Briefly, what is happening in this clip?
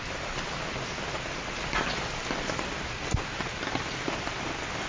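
Raindrops falling on an umbrella.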